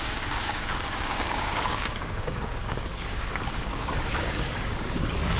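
Car tyres rolling slowly over a stony dirt track and into a shallow muddy pool, water sloshing around the front wheel, with a steady rumble of road noise.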